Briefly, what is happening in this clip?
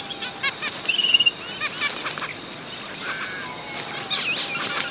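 Zebra finches calling: many short chirps and nasal, honk-like calls, scattered throughout, over a faint, evenly pulsing high tone.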